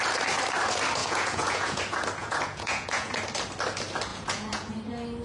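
Audience applauding to welcome performers onto a small stage: dense clapping at first, thinning to scattered claps that die away about four and a half seconds in.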